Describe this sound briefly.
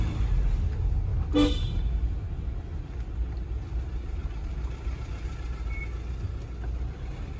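Skoda Rapid diesel car's engine and tyres heard from inside the cabin as it moves slowly, a steady low rumble.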